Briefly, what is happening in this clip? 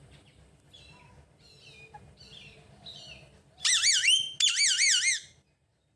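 Alexandrine parakeet calling: a string of soft chirps.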